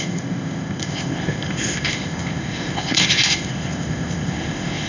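Steady electrical hum of a kitchen appliance, with two sharp knocks a moment apart a little past the middle.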